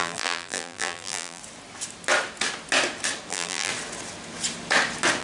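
Tarot deck being shuffled by hand: a run of short, irregular clicks of cards striking together, in three clusters near the start, around the middle and near the end.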